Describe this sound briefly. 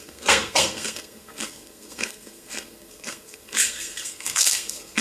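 Puffed rice cakes being bitten and chewed: crisp crunches of bites.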